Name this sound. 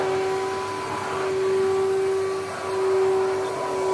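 vacuum cleaner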